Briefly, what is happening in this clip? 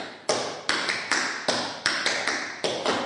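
Metal taps on tap shoes striking a hard tiled floor in a quick, rhythmic run of clicks, a sequence of drops and shuffle ball changes.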